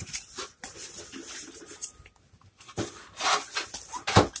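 Baseball trading cards being slid and flicked through by hand in a stack, cardstock rubbing against cardstock in a series of short irregular bursts, busiest and loudest near the end.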